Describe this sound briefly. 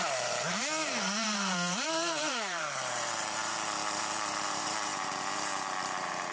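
Chainsaw carving into a large wooden log, its engine pitch rising and falling again and again as it cuts.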